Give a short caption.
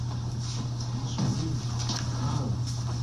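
Steady low hum of room background, with faint voices in the distance and a couple of light knocks.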